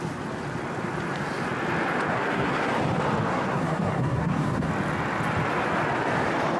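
Passing road traffic: a rush of tyre and engine noise that swells about two seconds in and again near the end.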